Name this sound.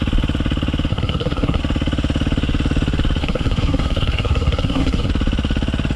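motorcycle engine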